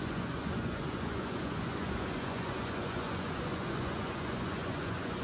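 Heavy rainstorm: a steady, unbroken rush of wind-driven rain.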